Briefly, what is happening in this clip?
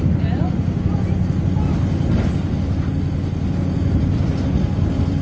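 On board an Alexander Dennis Enviro200 single-deck bus under way.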